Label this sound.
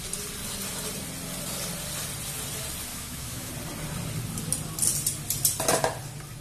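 frying chicken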